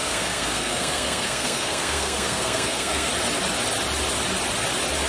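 Heavy artificial rain from a leak-test spray rig pouring onto a car's roof and rear glass: a steady, even hiss of falling water.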